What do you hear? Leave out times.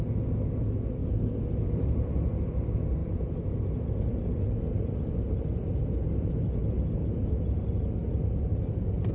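Dump truck's diesel engine running, heard from inside the cab as a steady low rumble with a few short knocks and rattles.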